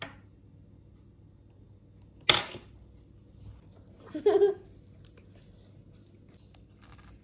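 Plastic squeeze bottle of red sauce sputtering as sauce is squirted onto breaded corndogs: a faint click, then two loud, brief squirts about two seconds apart.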